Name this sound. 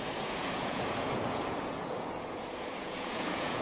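ocean waves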